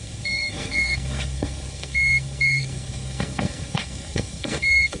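Non-contact voltage tester beeping intermittently in short, high, paired chirps as it is moved along a wire, with a few faint handling clicks. It is picking up voltage on a neutral near a splice, a reading that is not a true, constant 120 V hot.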